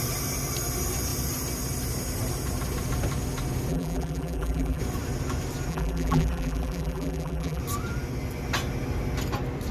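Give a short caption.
Metra commuter train standing at the platform, running with a steady low rumble.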